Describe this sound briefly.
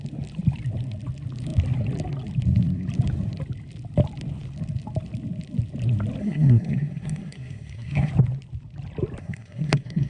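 Muffled underwater sound picked up by a submerged camera: a low rumble of moving water that swells and fades, with a few sharp clicks.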